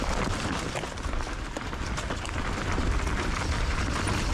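Mountain bike descending a dirt trail at speed: tyres rolling over the rough ground with a steady rumble and hiss, broken by frequent clicks and knocks from the bike rattling over roots and bumps.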